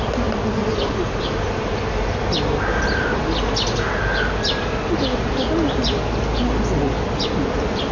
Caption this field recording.
Ukraine / Vinnytsia / project Alley 12,7 / sound #12 / children and bees